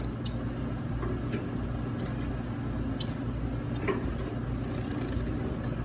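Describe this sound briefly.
A steady low hum with a few faint, scattered clicks.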